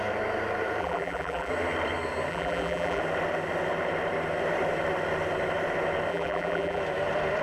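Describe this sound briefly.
DJI Phantom quadcopter's four electric motors and propellers buzzing steadily, heard close up from the camera the drone carries.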